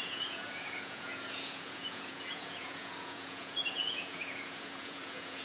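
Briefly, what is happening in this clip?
Dense chorus of crickets, a steady, fast-pulsing high trill.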